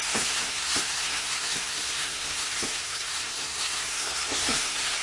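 Stir-fried noodles and raw egg sizzling in an oiled frying pan while being stirred and mashed together with wooden chopsticks. It is a steady hiss with a few light knocks of the chopsticks against the pan.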